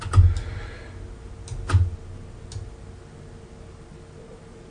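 Sharp clicks from computer controls at a desk: a quick cluster of three right at the start, then single clicks about two seconds in and just under three seconds in. The two loudest clicks each come with a dull knock.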